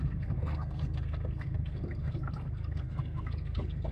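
River water lapping and trickling against the side of a boat, with small irregular splashes over a steady low rumble.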